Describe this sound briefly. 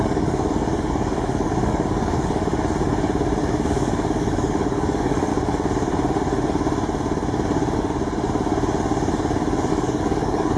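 A large engine running steadily at an even speed, with no revving.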